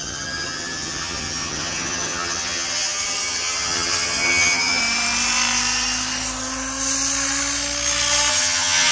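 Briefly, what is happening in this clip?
XLPower Specter NME electric RC helicopter.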